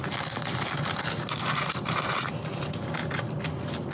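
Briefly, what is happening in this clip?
Paper banknotes being unfolded, flattened and sorted by hand: dense, irregular crinkling and crisp snaps of US dollar bills.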